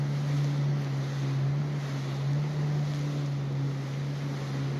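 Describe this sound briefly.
Jet ski engine running steadily at speed, a constant drone with a slight wavering in pitch.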